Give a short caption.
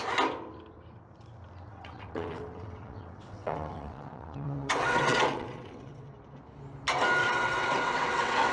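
Electric wire-rope hoist riding on the homemade elevator car, its motor whining in about nine short start-and-stop runs as it lowers the car down the shelter shaft on its cable.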